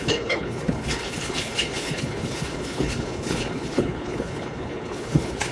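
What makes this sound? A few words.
cooking pot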